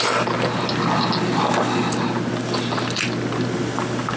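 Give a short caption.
A person chewing a mouthful of soft food, ackee and saltfish with callaloo and rice, close to the microphone. Sharp mouth clicks and smacks come at irregular intervals.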